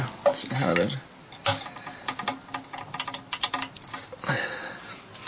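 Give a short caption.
Metal gear parts of a KitchenAid stand mixer's gearbox clicking and clinking as the bevel gear is turned and pushed down its shaft to seat its recess over the drive pin.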